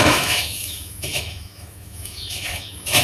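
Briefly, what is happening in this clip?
Panko breadcrumbs rustling and crunching as a hand pats and presses them onto a fish fillet in a plastic bowl. There are about five separate soft pats, the first the loudest.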